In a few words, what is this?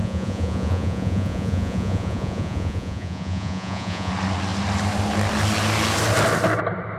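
truck engine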